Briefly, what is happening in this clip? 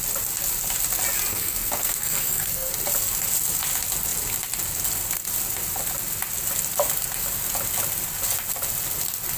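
Egg omelette pieces frying and sizzling steadily in a pan, with scattered scrapes and taps of a spatula against the pan as the pieces are turned.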